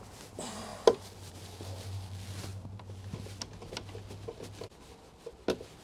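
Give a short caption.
Cordless drill driving screws into a truck's steel door frame.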